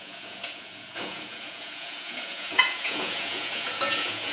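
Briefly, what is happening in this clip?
Onion-tomato masala sizzling as it fries in a metal pot, stirred with a metal spoon, with a few clinks of the spoon against the pot.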